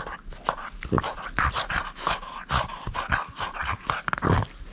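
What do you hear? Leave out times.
French bulldog chewing a red spiked chew-toy ring: rapid, irregular crunching and clicking of teeth on the toy.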